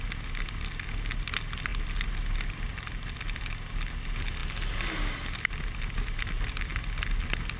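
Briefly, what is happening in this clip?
Harley-Davidson Electra Glide Limited's V-twin engine running at road speed in rain. A steady hiss of wind, rain and tyre spray off the wet road lies over it.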